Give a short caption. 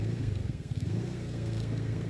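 Small motorcycle engine running steadily while riding over a rough, muddy dirt road, its pitch easing and picking up a few times. Scattered crackles and clicks from the tyres on gravel and mud.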